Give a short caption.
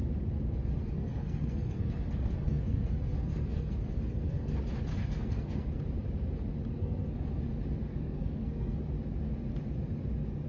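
Airbus A320-200's jet engines running, heard as a steady low rumble inside the passenger cabin while the airliner taxis.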